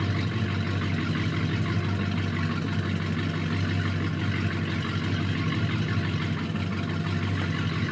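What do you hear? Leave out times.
Ski boat's inboard engine idling steadily out of the water on its trailer.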